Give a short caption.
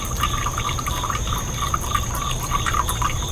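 Outdoor insect chorus: a steady high-pitched insect drone, with many short repeated chirps lower down.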